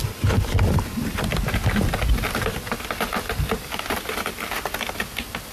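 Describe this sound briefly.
Cat clawing at a carpet-topped scratcher.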